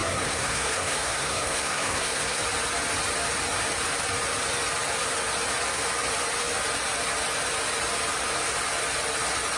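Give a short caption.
Carriage band sawmill running steadily while a tree-of-heaven log is carried through the band saw.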